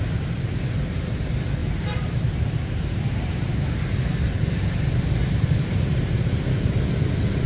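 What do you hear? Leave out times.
Road traffic passing on a city street: a steady, continuous rumble of vehicles going by.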